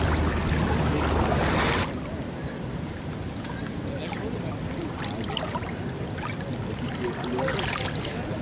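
Low wind rumble on the microphone for about two seconds. Then, after a sudden drop in level, quiet lake water lapping with small splashes and drips as a carp is let back into the shallows by hand.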